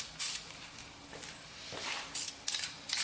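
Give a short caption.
Aerosol can of flameproof high-temperature paint spraying in many short hissing bursts, in quick runs with brief pauses between.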